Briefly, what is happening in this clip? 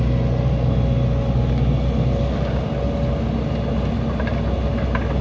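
Diesel engines running steadily.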